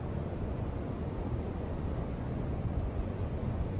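Steady outdoor rushing noise, heaviest and fluttering in the low end, with no distinct events.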